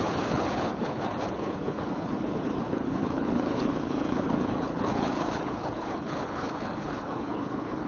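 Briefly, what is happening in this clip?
Yamaha XT600E single-cylinder motorcycle engine running under way with wind rush.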